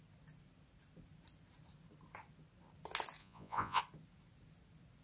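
Hands pressing and squishing blobs of glossy slime in a glass tray: faint sticky ticks, then a louder burst of wet crackling and squelching about two and a half to three and a half seconds in.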